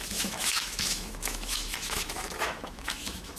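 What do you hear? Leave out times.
A sheet of paper being folded by hand into a paper airplane: irregular rustles and scrapes as fingers slide along the sheet and press down the creases.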